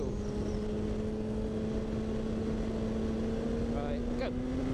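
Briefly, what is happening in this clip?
Supersport motorcycle engine under way.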